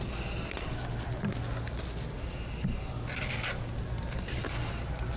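Shrink wrap being torn and peeled off a cardboard Panini Select baseball card box: a few sharp clicks and taps of plastic and cardboard, with a short burst of crinkling a little after halfway. A steady low hum runs underneath.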